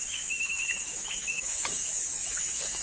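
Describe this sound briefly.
Steady high-pitched drone of insects.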